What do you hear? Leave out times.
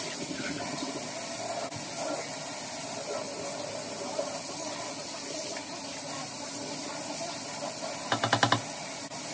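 Kitchen tap running steadily into a sink while dishes are washed, with scattered clinks and knocks of cups and utensils against the sink.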